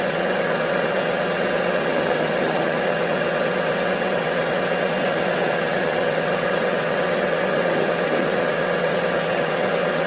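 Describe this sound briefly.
Pressure washer running steadily, its motor humming under the hiss of the water spray striking the truck's body panels and the wet floor.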